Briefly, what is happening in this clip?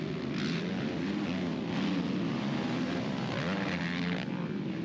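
Racing ATV engines revving up and down as quads ride the motocross track, several engines overlapping in a steady, loud drone with wavering pitch.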